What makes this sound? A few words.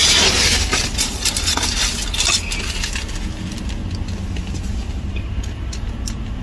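food packaging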